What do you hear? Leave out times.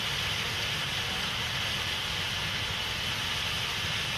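Case IH 8250 combine harvesting corn with a 12-row Geringhoff corn head: a steady, loud drone of engine and threshing machinery under load.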